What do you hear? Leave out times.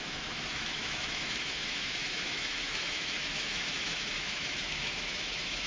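00 gauge model freight train running on the track: a steady rattling hiss of small wheels on rail.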